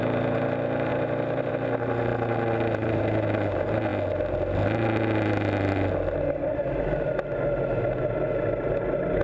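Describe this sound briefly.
Motorcycle engine running at a steady cruising speed under wind and road noise.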